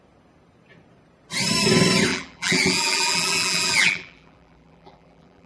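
Cordless power drill-driver driving the two mounting screws of a door-sensor back plate into a door frame: two runs of the motor, the first about a second long and the second about a second and a half after a brief pause, the second dropping in pitch as it stops.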